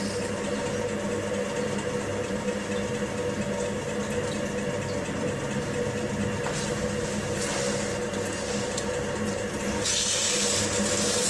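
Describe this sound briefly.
A potter's wheel running with a steady hum while wet clay swishes under the potter's hands and rib as the pot is smoothed.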